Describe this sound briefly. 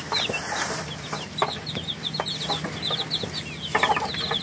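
Chickens clucking.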